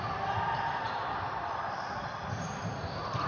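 Steady din of a busy indoor volleyball hall: balls bouncing on the hardwood floor and being struck, with players' voices mixing in and ringing around the large room.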